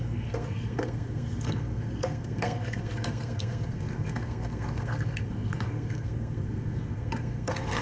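A saw-blade steel axe head on a wire being swished about in a pot of liquid: light sloshing with scattered small clicks and taps of metal against the pot, over a steady low hum that drops out near the end.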